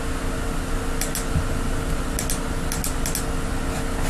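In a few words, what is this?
computer mouse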